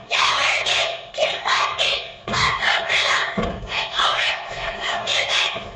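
Cheerleading squad shouting a cheer in unison, a loud rhythmic chant in short clipped phrases, with a few thuds on the mat.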